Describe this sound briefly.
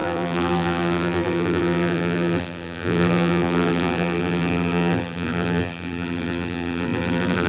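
Bashan 250 ATV's single-cylinder engine revving up and falling off again and again.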